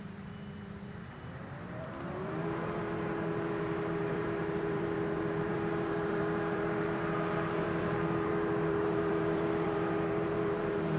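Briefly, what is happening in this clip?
Tractor's diesel engine running steadily.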